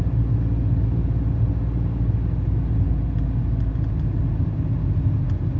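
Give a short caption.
Car driving, heard from inside the cabin: a steady low road rumble with a faint steady hum.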